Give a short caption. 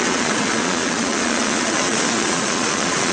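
Madrid Metro train running into an underground station: a loud, steady rumble of wheels on rail.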